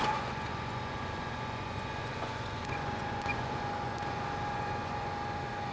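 A steady machine hum with a thin, steady whine that grows a little louder about halfway through, and a couple of faint ticks.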